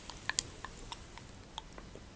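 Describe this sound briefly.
Hair being combed and played with close to the microphone.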